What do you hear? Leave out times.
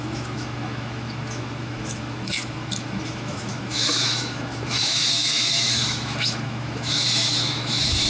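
Longan fruit being snapped off the stalks by hand and the thin, brittle rind cracked and peeled: a few sharp clicks and several short, hissy rustles.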